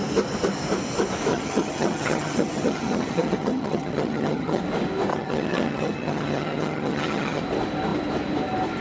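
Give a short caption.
Steam locomotive working hard at the head of a train, heard from the carriages behind.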